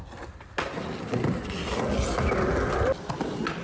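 Skateboards on a concrete ledge and pavement: a sharp clack of the board about half a second in, then wheels rolling over concrete with several knocks, and more board clacks near the end.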